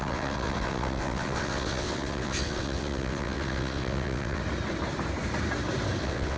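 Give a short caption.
Freight cars of a long CSX mixed freight train rolling past close by: a steady loud noise of steel wheels on the rails.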